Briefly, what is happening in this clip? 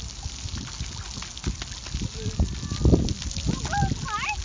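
Splash pad water spraying and trickling on wet concrete, a steady hiss.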